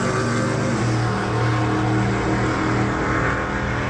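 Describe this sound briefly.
Race trucks' V8 engines running around the circuit, rising and falling in pitch as they pass.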